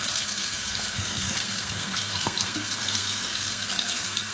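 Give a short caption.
Bathroom sink faucet turned on suddenly and running steadily, its stream pouring into an aluminium drink can to rinse it out.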